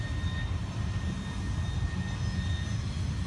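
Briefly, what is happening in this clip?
Loaded freight cars rolling around a tight curve. A steady low rumble from the wheels runs under thin, high-pitched wheel flange squeals that come and go.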